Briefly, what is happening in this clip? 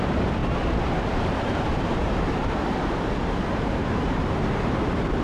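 Small surf waves breaking and washing up a sandy beach, a steady rush of water, with wind buffeting the microphone.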